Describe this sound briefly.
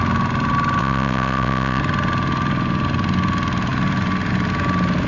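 Two-wheel walking tractor's single-cylinder diesel engine running steadily under load as it works the stuck machine and its loaded trailer through mud.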